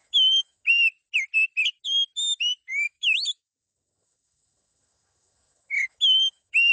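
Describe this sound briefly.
Oriental magpie-robin singing.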